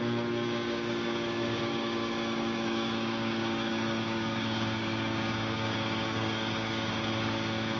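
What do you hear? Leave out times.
Challenger II light-sport aircraft's pusher engine and propeller running with a steady drone in cruise flight.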